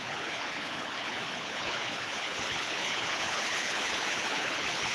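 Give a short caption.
Heavy rain pouring down steadily, swelling in strength now and then.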